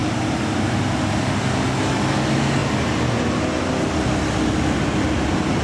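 Hill-road traffic: a Hino 500 truck's diesel engine running steadily as the truck comes slowly closer, mixed with cars and motorcycles passing.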